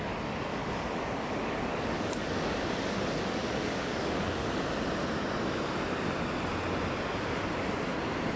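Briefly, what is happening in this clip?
Water spilling over a low-head dam and churning below it: a steady, unbroken rush of white water.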